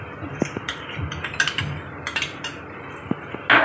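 Steel spoon scraping and clinking against a stainless steel plate, a short louder scrape near the end, with a few faint clicks before it.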